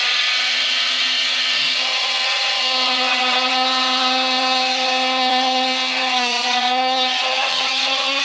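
Oscillating multi-tool running at a steady pitch as its blade cuts into a baseboard at a wall corner. The pitch dips briefly about six and a half seconds in, then recovers.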